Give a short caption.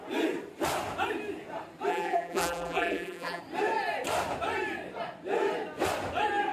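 A crowd of men performing matam.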